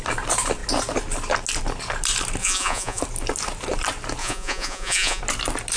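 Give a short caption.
Close-miked biting and chewing of chewy spicy sea snail meat, with many short clicks and smacks throughout.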